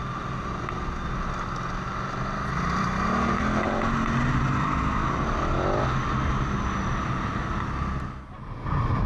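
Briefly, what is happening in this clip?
Large V-twin adventure motorcycle running steadily under way.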